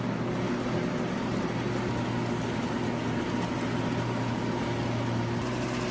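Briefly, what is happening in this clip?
Ride-on lawn mower engine running steadily while mowing grass, a constant low hum that shifts abruptly a few times.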